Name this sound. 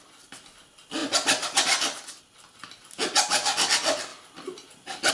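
hand file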